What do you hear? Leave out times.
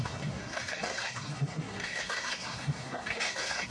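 Freight train of loaded stone hopper cars rolling past close by.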